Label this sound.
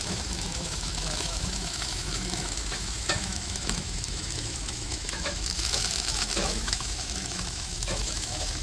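grilling food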